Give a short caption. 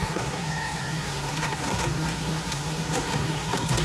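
Scattered clicks and light knocks of an aftermarket car stereo's metal chassis and wiring being pushed and slid into the dash opening, over a steady low hum.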